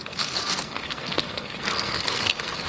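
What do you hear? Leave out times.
Broth in a wide pot boiling hard.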